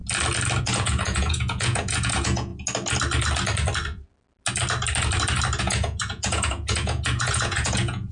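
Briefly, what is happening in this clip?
Typing on a computer keyboard.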